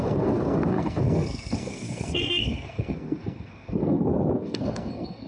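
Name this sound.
motorcycle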